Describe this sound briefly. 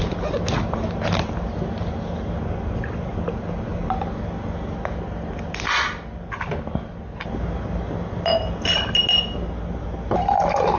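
Small clicks.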